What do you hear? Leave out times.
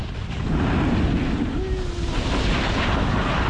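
Wind buffeting the microphone of a moving camera during a snowboard run.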